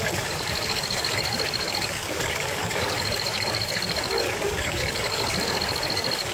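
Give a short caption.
Water running and trickling steadily.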